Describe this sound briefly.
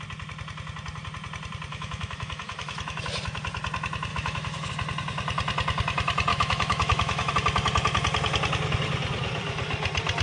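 Two-wheel walking tractor's diesel engine running under load as it pulls a disc plough through dry soil, with a fast even chugging. It grows louder as the tractor comes close, is loudest as it passes, and fades as it moves away.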